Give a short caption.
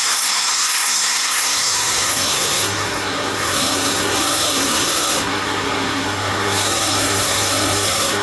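Handheld rotary tool running with a high whine while its rubber polishing tip is pressed against a watch bracelet link, with irregular scratchy peaks where the tip bites.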